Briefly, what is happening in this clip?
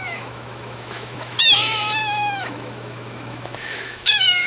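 Kitten meowing.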